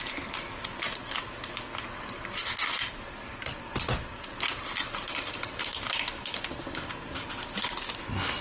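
Small plastic parts bags crinkling and rustling, with light clicks of small parts being handled. There is a single heavier knock about four seconds in.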